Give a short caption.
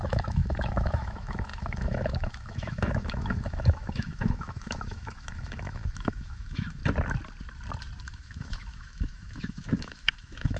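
Underwater water sound.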